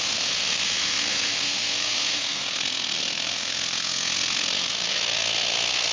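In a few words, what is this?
lawn mower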